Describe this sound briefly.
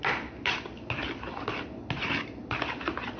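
Metal spoon stirring a thick, lumpy mixture in a plastic mixing bowl, knocking and scraping against the bowl's sides in quick, irregular clicks.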